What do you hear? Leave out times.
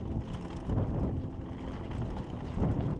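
Wind buffeting the bike-mounted camera's microphone over the rumble of mountain-bike tyres rolling downhill on grass and gravel, with scattered sharp clicks and rattles from the bike.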